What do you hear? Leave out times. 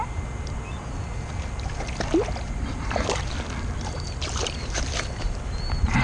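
Hooked largemouth bass splashing in shallow, weedy water at the bank as a hand reaches for it.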